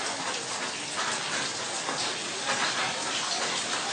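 Steady hiss of background noise with faint scattered ticks, even in level throughout.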